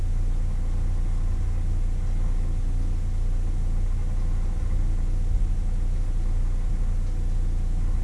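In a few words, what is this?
hum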